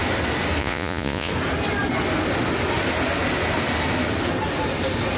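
Steady mechanical whirring din of industrial sewing machines running, with a constant low hum and no pauses.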